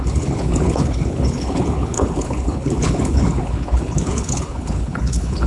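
A vehicle driving over a rough dirt road, heard from inside the cabin: a steady low rumble of engine and tyres, with scattered small knocks and rattles.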